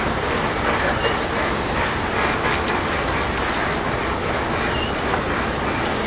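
Steady low rumble of dockside machinery, an even noise with no single event standing out, and a couple of faint short squeaks.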